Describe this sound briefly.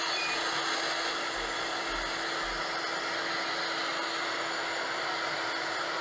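Electric heat gun blowing steadily, drying and curing a layer of puff ink on a screen-printed T-shirt.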